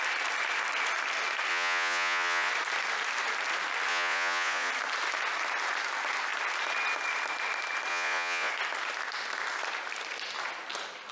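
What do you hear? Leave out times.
Large audience giving a standing ovation.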